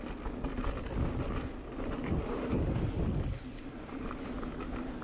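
Wind buffeting the camera microphone over the rumble of a Mondraker FOXY Carbon full-suspension mountain bike's tyres rolling fast down a dirt trail, with faint rattling clicks from the bike.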